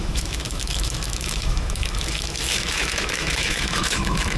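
Plastic zip-top bag crinkling and crackling as it is handled and pinched shut around pieces of raw octopus, many small irregular crackles throughout.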